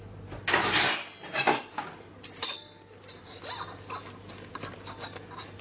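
Wire whisk stirring a thick, crumbly cake batter in a bowl, scraping and clinking against the side. The loudest scrape comes about half a second in, and lighter clicks follow.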